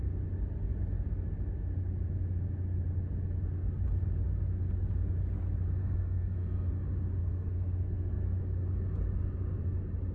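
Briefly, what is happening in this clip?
Toyota Carina heard from inside the cabin while driving along: a steady low engine drone with road rumble.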